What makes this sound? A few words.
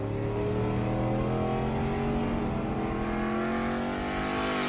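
truck engine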